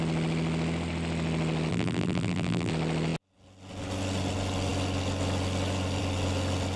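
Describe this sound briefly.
Straight-piped John Deere tractor diesel engines working steadily under load while moldboard plowing.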